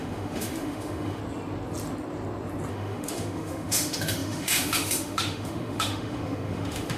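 Eating sounds at a table: scattered sharp clicks and clinks of cutlery against plates, with a quick cluster of them about four to five seconds in, over a steady low hum.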